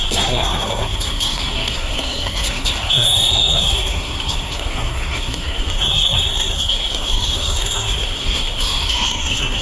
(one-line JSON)
{"title": "United States Minor Outlying Islands - Laysan albatross soundscape ...", "date": "2012-03-13 04:06:00", "description": "Laysan albatross soundscape ... Sand Island ... Midway Atoll ... laysan albatross calls and bill clapperings ... Bonin petrel calls ... open lavaliers ... background noise ... warm with a slight breeze ...", "latitude": "28.22", "longitude": "-177.38", "altitude": "9", "timezone": "Pacific/Midway"}